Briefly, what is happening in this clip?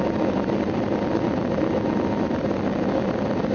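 Steady engine drone and rushing air heard inside a passenger airplane's cabin in flight, an even noise with a few constant hum tones running through it.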